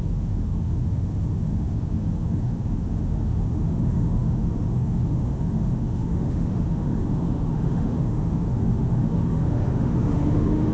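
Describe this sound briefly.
Cabin noise of a Toyota Camry 2.5 hybrid saloon under way: a steady low rumble of road, tyres and drivetrain.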